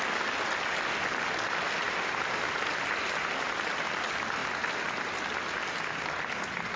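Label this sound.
applause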